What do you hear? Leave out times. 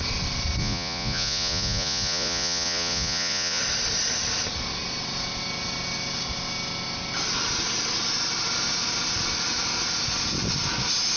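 DeWalt abrasive chop saw cutting through the steel shell of a scroll compressor.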